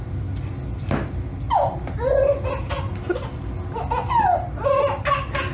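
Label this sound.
baby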